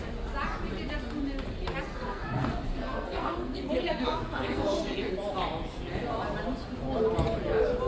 cologne -bonn, airport, check in - koeln-bonn, flughafen, check in
menschen und geräte am check in
project: social ambiences/ listen to the people - in & outdoor nearfield recordings
25 April